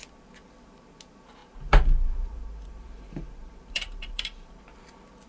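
Desk-top handling noises as double-sided tape is cut with scissors and stuck down: a few light snips and clicks, one loud knock about one and a half seconds in, a smaller knock, then a quick cluster of small clicks a little after the middle.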